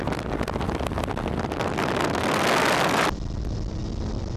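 Millyard Viper motorcycle's 8-litre Dodge Viper V10 running hard, a dense rapid engine pulse growing louder. About three seconds in the sound changes abruptly to a steadier engine note at speed with wind noise on the microphone.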